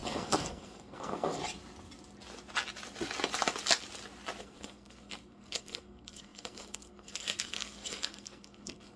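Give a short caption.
Packing material rustling and crinkling as a small box is opened and unpacked by hand, with irregular handling noises and a few sharp clicks.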